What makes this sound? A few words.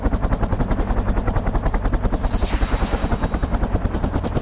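helicopter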